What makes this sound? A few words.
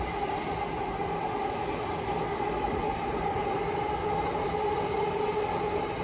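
train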